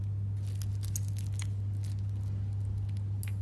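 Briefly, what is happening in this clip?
Invicta Pro Diver's stainless steel unidirectional bezel being turned step by step by thumb.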